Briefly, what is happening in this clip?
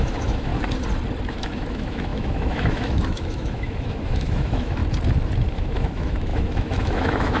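Mountain bike riding over a rough trail: a steady rumble with many small rattles and knocks.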